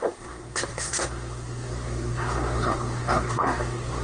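A few light clicks and taps from handling the tail wheel wire and small parts at a model plane's tail, over a steady low hum that starts about half a second in.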